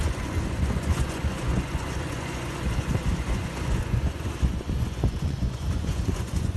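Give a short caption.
Small motor scooter running while being ridden, with wind rumbling on the microphone.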